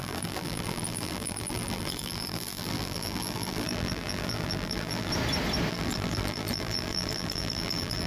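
Drill bit cutting into a cast iron flange on a running drilling machine: a steady machine hum with a thin, regular high squeak, about four a second, through the second half.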